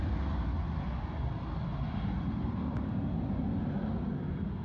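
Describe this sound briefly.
Twin-turbofan Embraer Phenom 300 business jet climbing away after takeoff, its jet noise a steady rush that fades as it recedes.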